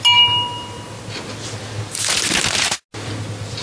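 A single bright glass clink that rings and fades over about a second, then, about two seconds in, a short noisy sip from a glass mug. The sound cuts out abruptly soon after.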